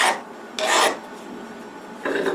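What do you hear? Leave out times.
Flat hand file scraping across the sharp edges of a freshly milled metal block held in a vise.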